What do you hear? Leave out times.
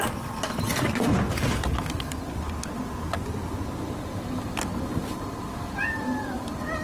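A domestic cat meowing amid close knocks and rustling.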